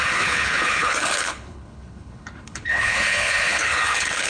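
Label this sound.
power tool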